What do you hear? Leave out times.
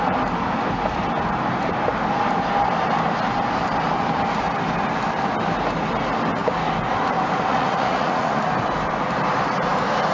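Steady tyre, road and engine noise inside a car's cabin, driving at highway speed.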